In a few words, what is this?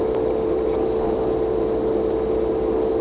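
computer fan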